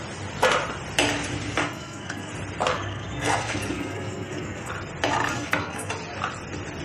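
Steel slotted ladle clinking and scraping against a clay kadai and a plate in irregular sharp knocks, some ringing briefly, as fried cashews and raisins are scooped out of hot ghee.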